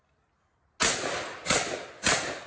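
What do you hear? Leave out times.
Five shotgun shots.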